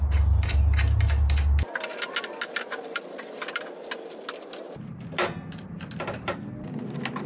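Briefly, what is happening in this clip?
Light metallic clicks and small rattles of hand tools and brake hardware being handled and tightened at a motorbike's brake caliper.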